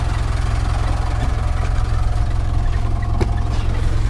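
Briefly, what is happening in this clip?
2012 Mitsubishi Montero Sport's 2.5-litre four-cylinder turbodiesel, direct-injected with a variable-geometry turbo, idling steadily in Park below 1,000 rpm.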